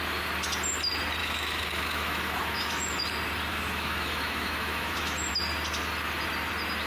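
Great tit singing: a short high note dropping to a lower one, repeated about every two and a half seconds, over a faint steady hiss.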